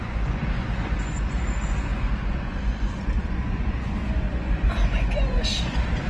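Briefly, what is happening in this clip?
Steady traffic rumble from a multi-lane road.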